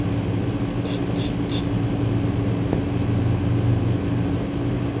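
Steady low room hum with a constant tone, like a fan or air conditioner, and three quick, evenly spaced high-pitched clicks a little over half a second in.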